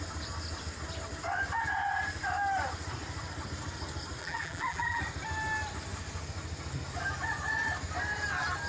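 A rooster crowing three times, the first call the loudest, about one and a half seconds in.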